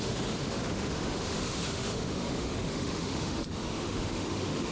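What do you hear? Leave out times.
Ocean surf breaking against the rock shelf below, a steady wash of noise, with wind buffeting the microphone.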